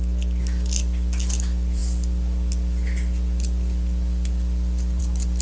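Small metal hardware (bolts, washers and nuts) clicking and tapping in the hands as they are fitted through the holes of a printer frame plate, a dozen or so light, irregular clicks. A steady low hum runs underneath.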